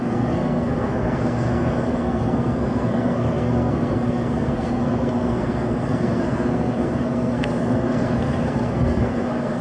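Steady drone of rooftop air-conditioning equipment running, a constant low hum over an even rushing noise.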